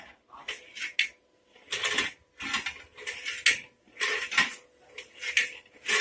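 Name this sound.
hacksaw machine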